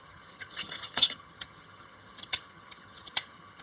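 A knife blade shaving a wooden tent stake to a point: irregular short, sharp scraping cuts, the loudest about a second in.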